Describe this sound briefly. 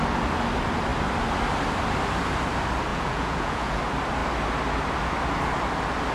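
Steady road traffic noise.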